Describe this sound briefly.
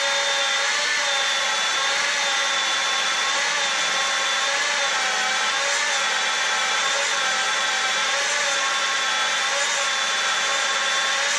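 Magnetic drill boring into a steel plate.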